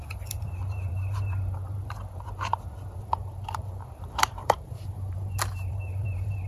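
Small hard-plastic clicks and taps as the GasOne backpacking stove's orange plastic carrying case is opened and the metal stove is handled out of it. Two sharper clicks come about four seconds in.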